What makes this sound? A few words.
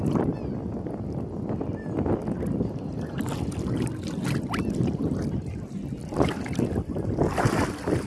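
wading footsteps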